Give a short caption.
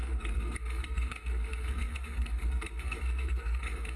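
Wheelbob's wheels rolling fast down a concrete bobsleigh track, a loud steady rumble mixed with heavy wind rushing over the microphone at speed.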